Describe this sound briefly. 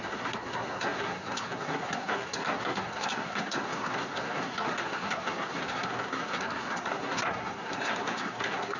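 Hailstorm: heavy rain hissing steadily on an asphalt road, with hailstones striking in many sharp, irregular clicks.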